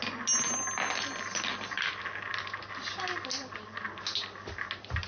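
Painted wooden balls rolling around a wooden collecting bowl and clacking against each other and the wood. The clicks thin out and grow quieter as the balls settle, with only a few knocks near the end.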